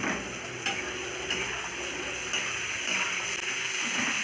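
Chopped onions sizzling in hot oil in a small karahi, stirred with a spatula that scrapes and clicks against the pan every second or so.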